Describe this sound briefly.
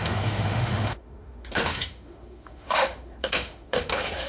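Glass noodles and vegetables stir-frying in a copper-coloured pan.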